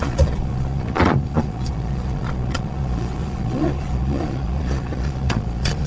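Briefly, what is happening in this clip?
A car idling, heard from inside the cabin as a steady low hum.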